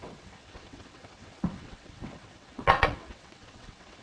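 Knocks and metal clinks of a heavy flat iron being lifted from the stove and handled: a couple of light knocks, then a louder clatter about three seconds in.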